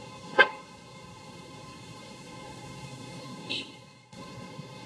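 A short, loud horn toot about half a second in, then a shorter, higher-pitched toot a few seconds later, over a steady idling engine.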